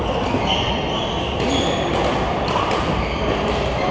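Echoing ambience of a busy indoor badminton hall: a steady wash of distant voices and play from other courts, with a couple of brief high squeaks from court shoes on the floor.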